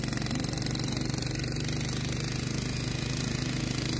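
Handheld electric breaker hammering steadily into the ground, breaking out a fence post hole, with a rapid, even rhythm of blows over the motor's hum.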